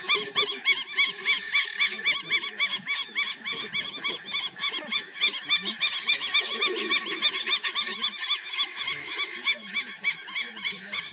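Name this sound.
animal chorus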